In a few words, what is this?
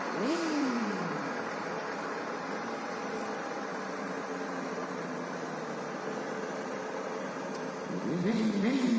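truck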